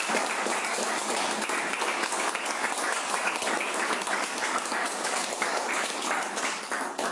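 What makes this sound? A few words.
applause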